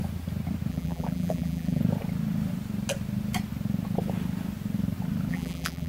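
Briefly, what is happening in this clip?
Cat in labour purring steadily, a low pulsing rumble.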